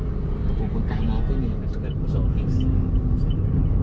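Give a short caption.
Steady low rumble of a vehicle driving through city traffic, heard from inside the vehicle.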